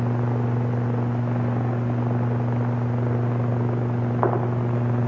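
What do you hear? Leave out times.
Steady low hum and hiss of an old film soundtrack.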